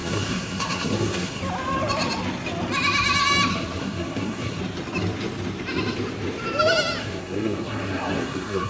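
Goats bleating: a series of short, quavering calls, the loudest about three seconds in, over a steady low rumble.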